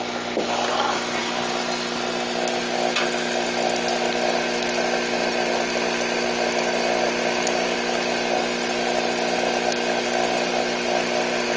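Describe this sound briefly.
Aquarium air pump humming steadily.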